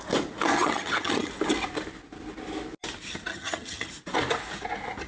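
A cardboard shipping box being handled and opened: irregular scraping and rustling of cardboard and paper, with a few sharper knocks, the loudest about half a second in and again around four and a half seconds.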